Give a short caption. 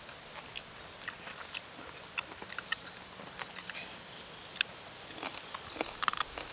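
Close-up eating sounds of two people chewing chicken and rice by hand.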